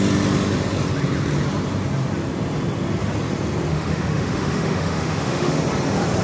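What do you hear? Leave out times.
Steady city road traffic, with motorcycles and cars passing close by and their engines running.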